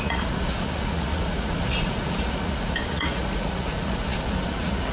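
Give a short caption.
Cutlery clinking against a plate: a handful of short, sharp clinks spread out.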